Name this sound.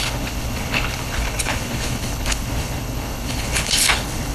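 paper pages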